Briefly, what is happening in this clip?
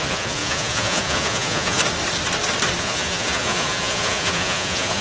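Heavy rain falling steadily, an even hiss with scattered sharp ticks of drops striking hard surfaces.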